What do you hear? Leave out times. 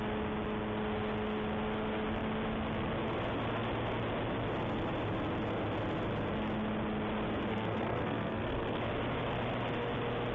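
Extra 300 model aircraft's engine and propeller running hard, heard from a camera mounted on the plane, very loud throughout.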